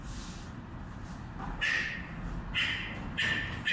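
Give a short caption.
Karate gi snapping crisply with each fast block and strike of the kata Tekki Sandan, about six sharp snaps.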